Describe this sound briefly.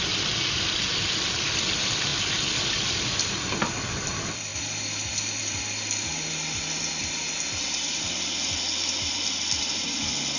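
Split dried milkfish (daing na bangus) deep-frying in hot oil in a wok on medium-high heat, sizzling steadily.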